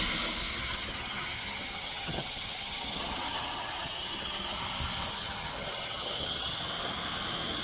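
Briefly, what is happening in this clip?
Z scale Micro-Trains C&O F7 model locomotive on a test run: its tiny motor and wheels make a steady hissing whir on the track.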